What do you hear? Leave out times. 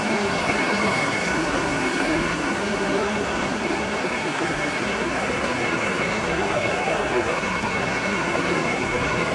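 Robot vacuum cleaner running: a steady whir from its motor and brushes, with a thin, steady high whine over it.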